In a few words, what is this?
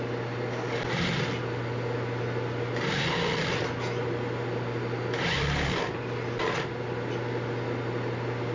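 sewing machine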